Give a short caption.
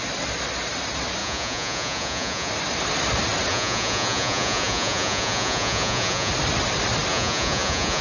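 Waterfall pouring over rock ledges into a rocky creek.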